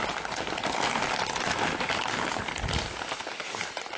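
Plastic mailing bag crinkling and rustling as a boxed phone is worked out of it: a dense run of small crackles.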